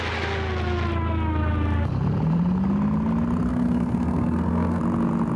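A diving Ju 87 Stuka's engine whine, falling steadily in pitch over a dense rushing noise. About two seconds in it gives way to heavy tank engines running, rising in pitch and then holding steady.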